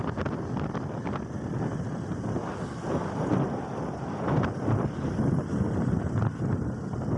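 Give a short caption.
Wind buffeting the microphone on a moving motorcycle, with the motorcycle running underneath; a loud, unsteady rush.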